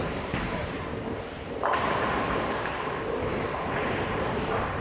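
Bowling ball landing on the lane with a thud as it is released, then rolling. About two seconds in comes a burst of clatter as it reaches the pins, over the steady din of the bowling alley.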